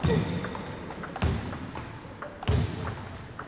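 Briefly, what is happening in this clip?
Table tennis ball struck by bats and bouncing on the table.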